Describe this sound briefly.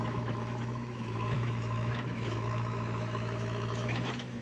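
Diesel engines of a JCB 3DX backhoe loader and farm tractors running with a steady low hum, with scattered knocks and clatter.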